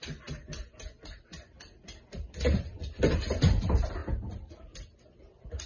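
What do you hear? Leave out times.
Dogs at play with their toys: a run of light clicks and taps.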